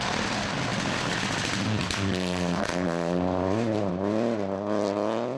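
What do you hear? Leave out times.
Several rally cars in turn, driven flat out on a special stage: engines revving hard and dropping back again and again through gear changes and lifts, with tyres scrabbling on a loose, dusty surface.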